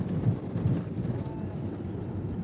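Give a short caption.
Inside a moving van's cab: steady low engine and road rumble with irregular low thumps from the road surface.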